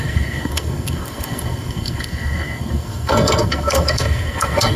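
Hand screwdriver turning a screw into a copier's metal hard-drive mounting plate: a few faint clicks, then from about three seconds in a run of quick, sharp ticking clicks as the screw is driven.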